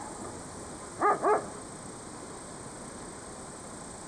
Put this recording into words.
silent village day as heard from Tauragnai mound